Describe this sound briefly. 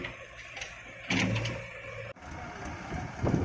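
Diesel tractor engine running, its low hum coming and going, with scattered knocks and rattles.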